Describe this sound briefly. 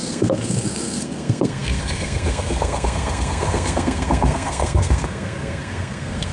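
Small wooden box pieces being handled on a cloth-covered workbench: scattered sharp clicks and knocks of wood set down and touching wood, over the rustle of a rag rubbing the wood.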